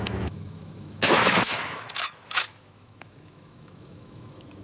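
A single rifle shot about a second in, followed by two quick, sharp metallic clacks.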